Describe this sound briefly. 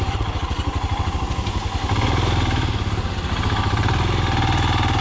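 Royal Enfield Himalayan's single-cylinder engine running with a steady, even pulsing beat as the motorcycle is ridden along a rough off-road forest trail.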